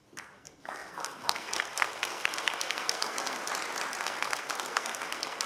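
Audience applauding: many hands clapping, starting about a second in and holding steady.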